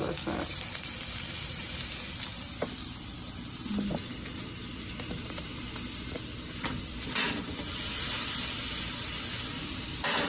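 Shrimp sizzling steadily in a nonstick frying pan over a gas burner, stirred and tossed with a fork. Two sharp knocks stand out in the second half, about three seconds apart.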